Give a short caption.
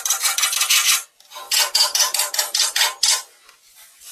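Crayon scribbling on paper.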